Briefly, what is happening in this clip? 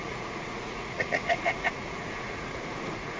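Steady running noise of a cruiser motorcycle idling at a standstill, picked up by a cheap camera microphone mounted on the bike.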